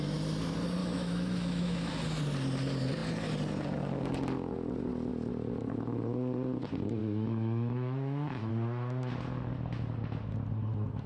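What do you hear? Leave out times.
Ford Fiesta R5 rally car's turbocharged four-cylinder engine revving hard on a gravel stage, its pitch climbing and dropping again and again with gear changes and lifts.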